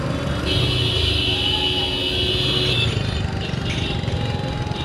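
Motorcycle engine running at low speed in congested street traffic. A high-pitched horn sounds for about two seconds starting near the first second, and a fainter short beep follows a little later.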